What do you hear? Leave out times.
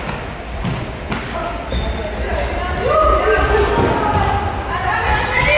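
Futsal match sounds on an indoor wooden court.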